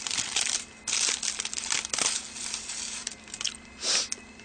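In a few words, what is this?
paper bag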